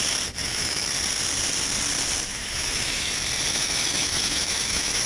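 Small electric drive motors of a hobby robot running, a steady high whirring hiss that drops out briefly about half a second in.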